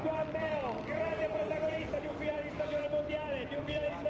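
Dirt bike engines revving, their pitch rising and falling with the throttle, under a man's voice on the public-address system.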